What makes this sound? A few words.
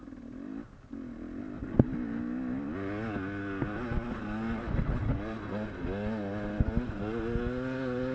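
motorcycle engine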